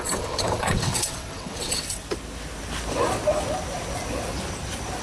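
Several sharp metallic clinks and knocks as tools and small objects are picked up and handled, in the first two seconds or so, then only a faint outdoor background.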